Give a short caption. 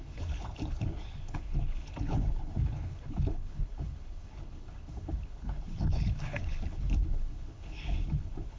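Wind rumbling on a kayak-mounted camera's microphone and water against the kayak hull, with irregular knocks and thumps through the hull.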